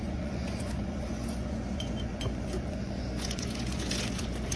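Light handling noises over a tabletop: small clicks and clinks against glass jars, and a short rustle of plastic bags and artificial flower stems near the end, over a steady low background hum.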